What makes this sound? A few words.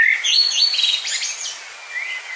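bird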